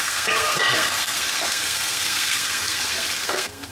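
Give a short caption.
Mixed vegetables sizzling and hissing steadily in a nonstick pan as a cup of water goes in and the mix is stirred with a wooden spatula.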